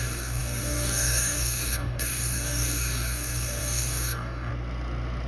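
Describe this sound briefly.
Electric piston-ring gap grinder running.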